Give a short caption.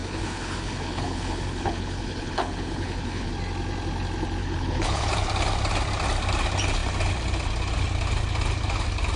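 Diesel engine of a JCB 3DX backhoe loader running steadily under load as it digs and loads soil into a tractor trolley.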